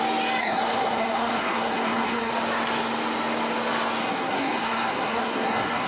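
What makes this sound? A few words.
waffle iron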